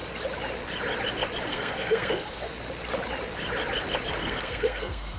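Water trickling, with short high chirps scattered through it. A low rumble comes in near the end.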